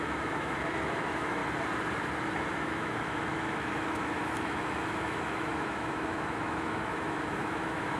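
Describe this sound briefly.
Komatsu PC130 excavator's diesel engine running steadily, a constant hum over an even rushing noise.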